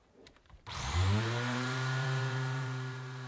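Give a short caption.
A few faint handling clicks and taps.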